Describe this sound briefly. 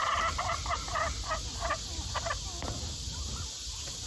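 Chickens calling in a pen.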